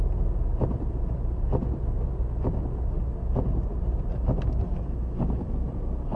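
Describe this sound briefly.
Steady low rumble of a car's engine and tyres on a snow-covered road, heard from inside the cabin, with scattered light ticks.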